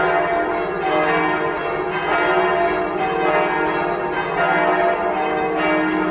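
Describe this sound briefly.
Church bells of Saint-Gervais ringing together in a continuous peal, several bells of different pitch striking in overlapping strokes.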